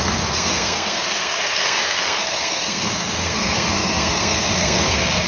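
Steady hiss of compressed air through a DeVilbiss Tekna ProLite spray gun as it lays down a coat of single-stage yellow paint, mixed with the paint booth's airflow.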